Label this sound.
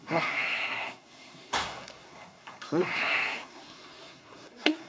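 breathing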